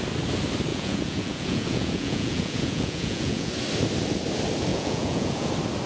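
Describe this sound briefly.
Black Sea surf breaking onto a beach.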